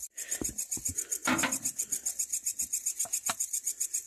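A night insect chirping in an even rasping pulse, about seven times a second, the steady background of the forest at night. Over it come a few knocks and sloshes as a plastic bottle is dipped and filled in a small spring; the loudest knock is about one and a half seconds in.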